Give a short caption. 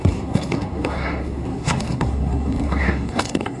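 Phillips screwdriver turning screws out of the plastic end cover of a Brother colour laser toner cartridge: irregular clicks and ticks of the tool and plastic.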